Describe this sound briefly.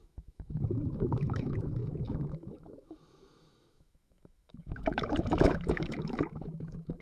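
Scuba diver breathing underwater through a regulator.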